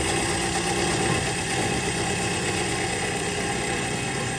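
Milling machine spindle running and driving an annular cutter slowly down into a metal plate: a steady mechanical whir with a thin high whine over it, and a single click near the end.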